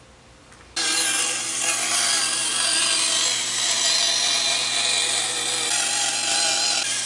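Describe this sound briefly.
A couple of light knocks of wooden pieces being handled.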